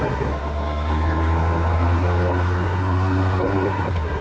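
Yamaha FJR1300's inline-four engine running at low revs as the motorcycle rolls slowly along a dirt track, its pitch rising slightly.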